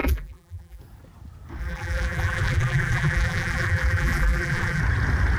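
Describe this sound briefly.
Cordless drill/driver driving two-inch star-head screws through a cedar shutter board into the house wall.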